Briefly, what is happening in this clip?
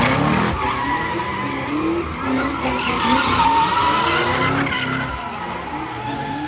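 A car doing donuts: the engine revs up and down over and over while the tyres squeal in long spins.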